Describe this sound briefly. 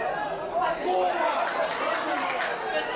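People at a football match talking and calling out over one another in a steady chatter, with a few short sharp knocks between the voices.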